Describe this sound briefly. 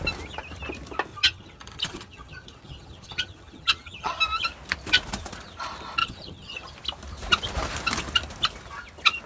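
A flock of helmeted guineafowl calling in a pen: many short, sharp calls overlapping throughout.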